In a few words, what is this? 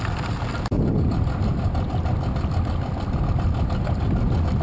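boat motor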